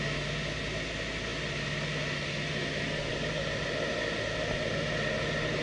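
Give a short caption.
Cabin drone of a B-25 Mitchell bomber's Wright R-2600 twin radial engines and propellers in cruise flight, heard from inside the fuselage.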